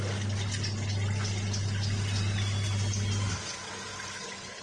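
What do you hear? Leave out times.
Electric pressure washer running and spraying water onto a mesh air filter cartridge, its motor giving a steady low hum under the hiss of the spray.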